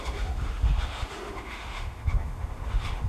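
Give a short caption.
A flock of flamingos calling, a busy chatter of goose-like honks, over wind rumbling on the microphone.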